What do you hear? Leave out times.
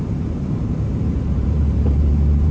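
Pickup truck on the move.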